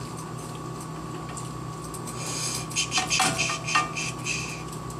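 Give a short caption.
A utensil scraping and clinking against an All-Clad pan as ground turkey is stirred while it browns.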